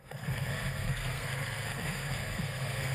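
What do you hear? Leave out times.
Subaru WRX engine running hard under acceleration as the car is driven on a dirt rally course.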